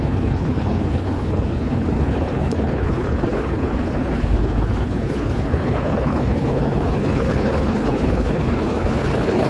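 Steady low rumble of road traffic passing close by, growing slightly louder near the end as a vehicle approaches.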